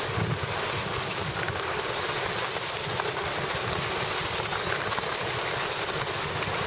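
Steady rushing of wind over the microphone, mixed with the hiss and scrape of skis running over soft, chopped-up spring snow during a downhill run.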